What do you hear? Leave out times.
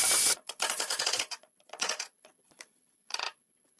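Angle grinder fitted with a foam-backed sanding disc, running against wood as it sands a box, a steady hiss with a wavering motor pitch.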